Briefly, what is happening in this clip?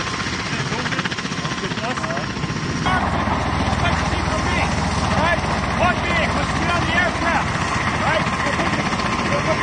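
MV-22B Osprey tiltrotor landing.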